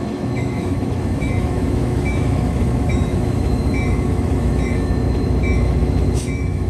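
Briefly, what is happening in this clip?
A train approaching and rolling through.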